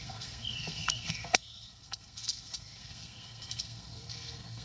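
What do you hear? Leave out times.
Young long-tailed macaques scampering and scuffling over dry leaf litter, with scattered sharp clicks and a few short high chirps.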